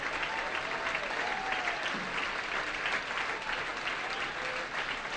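Congregation applauding steadily, with a few voices calling out over the clapping.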